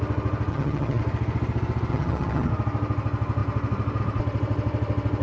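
Engine of a wooden river boat running steadily as the boat gets under way across the Mekong, with an even, rapid pulsing beat.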